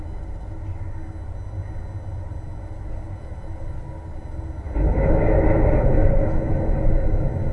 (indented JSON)
{
  "title": "Vilnius, Lithuania, Liubertas Bridge vibrations",
  "date": "2021-03-03 14:00:00",
  "description": "Bridge listened through its metallic constructions. Contact microphones and geophone.",
  "latitude": "54.69",
  "longitude": "25.26",
  "altitude": "80",
  "timezone": "Europe/Vilnius"
}